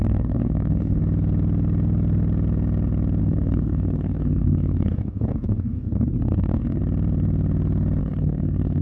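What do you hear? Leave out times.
Triumph Scrambler 1200 XC's 1200 cc parallel-twin engine running under way, recorded raw from the bike.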